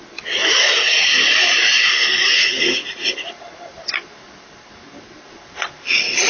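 X-Rite i1Pro handheld spectrophotometer scanning a strip of printed color patches: sharp clicks, then a scraping rub of a few seconds as it slides along the ruler over the paper. There are more clicks, and a second slide starts near the end.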